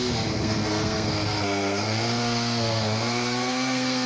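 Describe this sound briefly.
Chainsaw running at high revs, bucking logs into firewood rounds. Its pitch dips several times as the chain bogs down in the cut.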